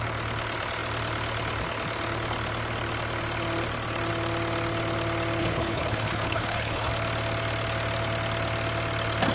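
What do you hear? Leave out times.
Cat 416 backhoe's diesel engine idling steadily.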